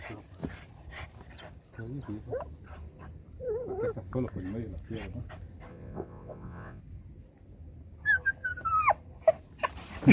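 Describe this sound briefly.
A dog digging into an armadillo burrow, its paws scratching at the dirt in quick repeated strokes, and whining and yelping as it works at the hole.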